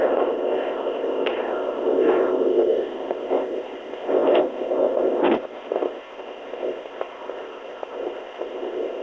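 Pocket fetal Doppler's loudspeaker giving a whooshing, static-like hiss that swells and fades as the probe is slid through gel across the lower belly, with a few sharp scratchy crackles from the probe moving on the skin. This is the Doppler picking up maternal blood flow while searching for the fetal heartbeat.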